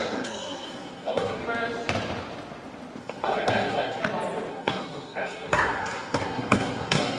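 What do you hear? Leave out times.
Handballs bouncing and being thrown and caught on a sports-hall floor, many irregular thuds throughout, mixed with indistinct voices of players calling out.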